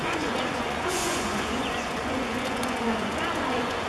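People chattering around the pitch, several voices overlapping without clear words, with a short hiss about a second in.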